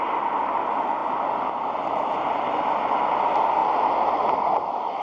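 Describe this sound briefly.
Pressurised gas rushing from a cylinder through a hose into a high-altitude latex balloon during inflation.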